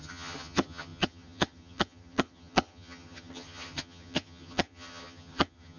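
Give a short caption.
Knife chopping a snake into pieces on a round wooden chopping block.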